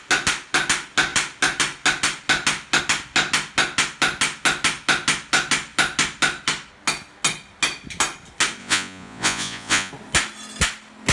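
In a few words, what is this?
hammer on anvil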